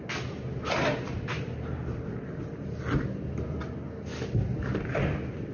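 Handling knocks and bumps as someone moves around an air handling unit's cabinet: several short knocks, loudest about half a second in and again near the end, over a steady low machinery hum.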